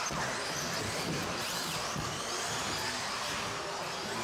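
Electric 1/10-scale 2WD RC buggies racing: a steady haze of motor whine and tyre noise, with faint whines rising and falling as cars pass. A few sharp knocks, the loudest a little over two seconds in.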